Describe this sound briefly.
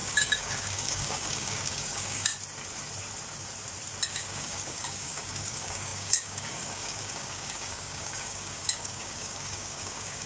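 Chopped onions and pepper paste frying in a pan with a steady sizzling hiss.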